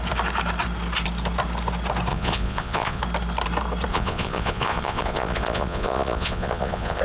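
Small irregular clicks and taps of a screwdriver backing out the small screws on the plastic back of a gauge cluster, and of the loose screws being handled.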